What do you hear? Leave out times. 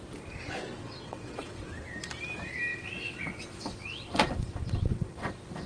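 Hand tools and metal suspension parts being handled.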